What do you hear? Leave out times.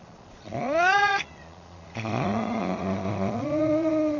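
Cats yowling at each other in a fight: a string of long, drawn-out caterwauls whose pitch rises and falls, loud high yowls trading off with lower, quieter moaning calls.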